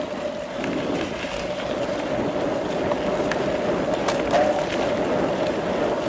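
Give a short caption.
Mountain bike descending a dirt trail at speed: knobby tyres rolling over dirt and stones, with the bike rattling and sharp knocks from bumps.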